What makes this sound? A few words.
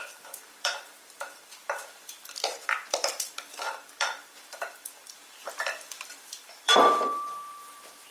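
earthenware bowl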